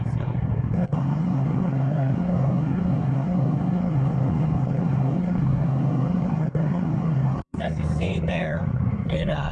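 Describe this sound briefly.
A Cub Cadet RZL zero-turn mower's engine running steadily at full throttle.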